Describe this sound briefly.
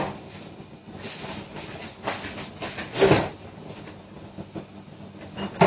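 Pots and metal utensils clattering in a kitchen.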